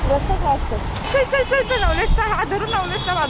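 A person talking over street traffic, with the low rumble of passing vehicles underneath. A faint steady high tone sounds through the second half.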